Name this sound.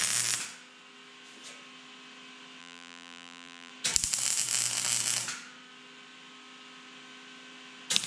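welder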